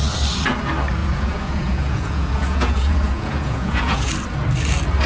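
Small plastic toy digger pushed by hand through sand and small pebbles: a series of short scrapes and gritty crunches, over a low steady hum.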